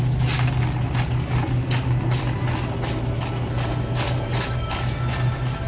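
Shopping cart rolling over a tiled store floor, its wheels clacking at the tile joints and the wire basket rattling in a quick, uneven run of clicks over a steady low hum.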